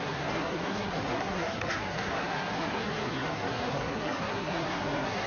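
Loud, steady, distorted roar of hall noise, overloading the recording, with one sharp click a little past one and a half seconds in.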